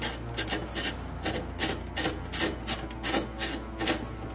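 Socket ratchet clicking in short repeated swings, about two or three strokes a second, as the 14 mm strut top nut is undone with a long socket.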